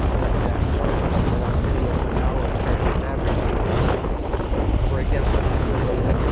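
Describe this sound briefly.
Wind buffeting the microphone of a camera riding on a moving electric unicycle: a steady, loud rushing noise, heaviest in the low end.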